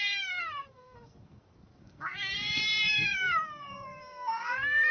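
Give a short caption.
Two domestic cats yowling at each other in a standoff: long, drawn-out wavering howls that rise and fall in pitch, one call overlapping or answering the other, about half a dozen in all.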